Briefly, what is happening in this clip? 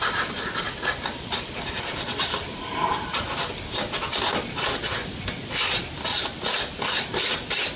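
Polaroid +2 close-up filter being screwed by hand onto the front thread of a camera lens: short scratchy clicks and scrapes of the filter ring in the thread.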